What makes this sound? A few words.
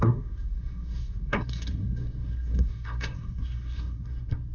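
hand tools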